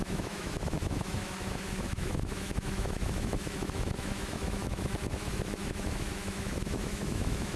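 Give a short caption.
Hexacopter's electric motors and propellers humming steadily, with wind buffeting the microphone.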